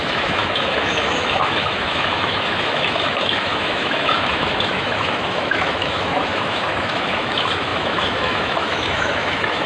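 Water running into a garden fish pond from a small water feature: a steady rush of flowing water with occasional small splashes.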